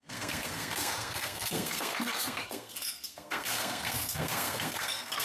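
Things being smashed in a room: a run of repeated crashing blows and breaking, loud and dense throughout after a brief gap at the start.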